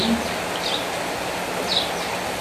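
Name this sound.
bird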